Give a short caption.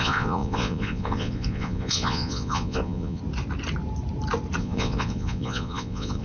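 Close-miked chewing of crispy fried milkfish (daing na bangus): soft crunches and wet mouth clicks.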